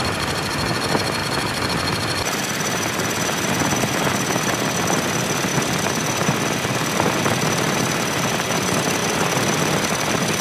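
Metal lathe turning a truck engine piston blank: the spindle runs steadily while the cutting tool takes metal off the spinning workpiece, with a thin high-pitched whine over the machining noise that jumps to a higher pitch about two and a half seconds in.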